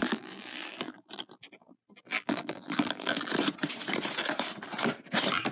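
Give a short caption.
Perforated cardboard door of an advent calendar being torn and pried open by hand: four bursts of ripping and scraping card.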